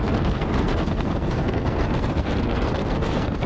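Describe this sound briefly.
Steady wind rush on the microphone of a motorcycle moving at highway speed, with the Yamaha Ténéré 700's parallel-twin engine and road noise blended beneath it.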